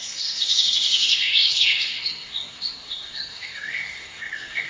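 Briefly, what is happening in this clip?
A songbird singing.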